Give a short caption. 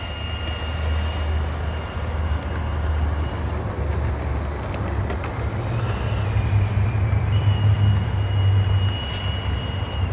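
Electric ducted fan of a model jet running at low throttle as it taxis, a thin high whine over a heavy low rumble.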